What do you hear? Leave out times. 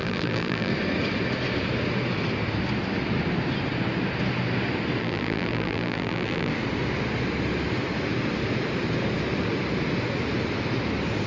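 Cotton ginning plant machinery running with a loud, steady mechanical noise.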